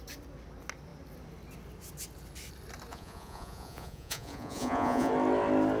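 Light clicks and knocks of plastic toy vehicles being handled, then from about four and a half seconds a louder, steady pitched hum that dies down near the end.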